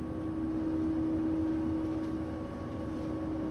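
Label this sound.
vehicle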